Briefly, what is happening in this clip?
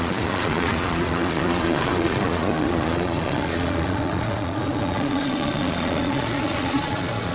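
Freight train of tank cars rolling past with wheels clicking over the rail joints.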